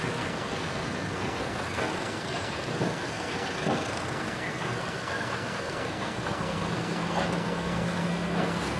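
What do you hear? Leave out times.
Steady road-traffic noise.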